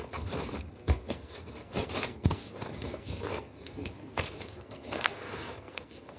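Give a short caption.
Irregular crinkles, clicks and rustles of plastic wrap, plastic bottles and cardboard being handled as a home-made water-bottle chair and its cushion are adjusted.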